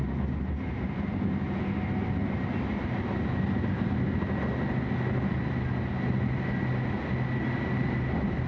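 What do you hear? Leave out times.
Inside an E6-series Shinkansen car running at speed: the steady rumble of the running gear and air noise.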